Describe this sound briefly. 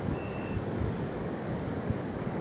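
Swollen, muddy floodwater of a mountain river rushing past in a steady, heavy torrent.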